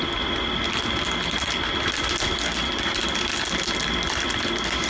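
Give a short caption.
Foil snack wrapper of a matcha green tea Pocky pack crinkling and crackling in the hands as it is opened.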